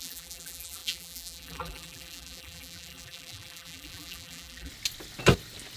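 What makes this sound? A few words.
rain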